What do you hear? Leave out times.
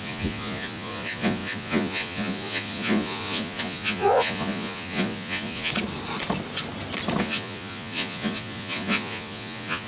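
Kitchen knife chopping on a round end-grain wooden chopping block: runs of quick, sharp taps with short pauses between, as lemongrass, garlic and shallots are sliced.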